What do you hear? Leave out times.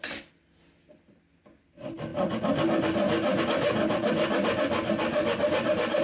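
A saw cutting through wood at the repaired chair joint.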